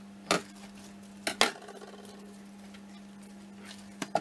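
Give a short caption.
Kitchen knife cutting lettuce on a plastic cutting board: irregular sharp knocks of the blade on the board in short runs.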